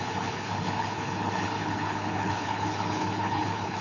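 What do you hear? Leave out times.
Diesel engine of a Caterpillar M318C wheeled excavator running steadily as it works, a constant low hum.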